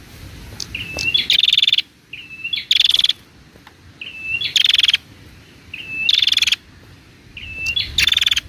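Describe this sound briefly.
A female prenjak calling over and over.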